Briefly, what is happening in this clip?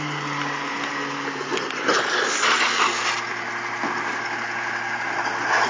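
A Freightliner M2 garbage truck's diesel engine idling and revving up and back down a few times.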